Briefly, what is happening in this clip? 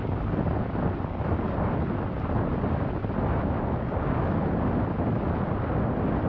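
Steady wind noise buffeting the microphone of a camera mounted on a moving bicycle.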